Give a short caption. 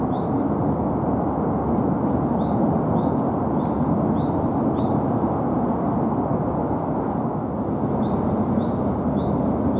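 Japanese tit (great tit) singing: three bouts of quickly repeated phrases of three high notes stepping downward, over a steady low background rumble.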